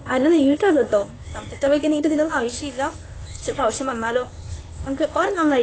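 A domestic cat meowing several times, with a person's voice alongside.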